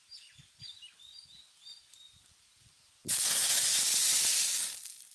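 Water splashed onto a hot iron griddle plate over a wood fire, flashing to steam with a loud hiss that starts suddenly about three seconds in and dies away over the next two seconds. Before it, faint bird chirps.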